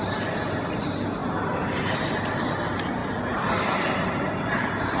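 Steady ambience of a railway platform under a train-shed roof: the even hum and hiss of a standing passenger train and the hall around it, with a couple of faint clicks about halfway through.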